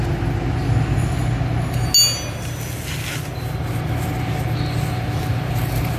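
Metal parts of a diesel fuel injection pump being handled as its banjo bolt is refitted: a dull knock just after the start, then one sharp metallic clink with a brief ringing tone about two seconds in, over a steady low hum.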